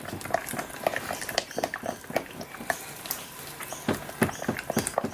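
Thick emulsified body butter cream being stirred by hand in a glass bowl: irregular wet squelching and smacking, with light scrapes against the glass, as fragrance oil is mixed in.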